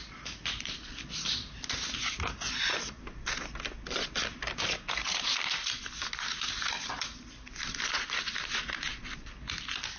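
A square of origami paper being folded and creased by hand: irregular rustling and crinkling with many short sharp crackles as the horizontal, vertical and diagonal folds are pressed flat.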